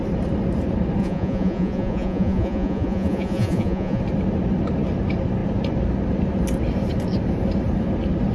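Steady low hum of a running car heard from inside its cabin, with a few faint clicks of someone eating a sandwich.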